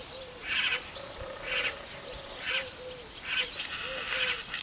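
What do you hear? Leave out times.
Great spotted cuckoo calling.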